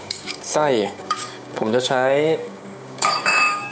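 Metal spoon clinking against stainless steel bowls while scooping minced pork, with a ringing clink near the end.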